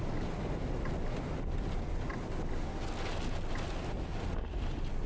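Wind buffeting the microphone of a camera on a fast-moving vehicle: a loud, steady rush of air, heaviest in the deep low end.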